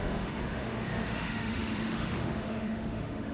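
Steady city street noise, mostly the rumble of road traffic, with a faint low engine hum underneath.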